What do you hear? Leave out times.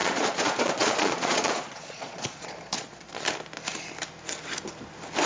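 Puffed-up paper bag of freshly microwaved popcorn shaken by hand: the popped kernels rattle inside and the paper crinkles. There are two bouts of hard shaking.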